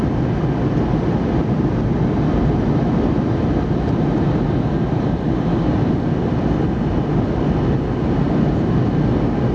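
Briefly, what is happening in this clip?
Steady cabin noise of an Airbus A319 on approach, heard from inside the cabin: an even, low jet engine and airflow noise with no changes in pitch or level.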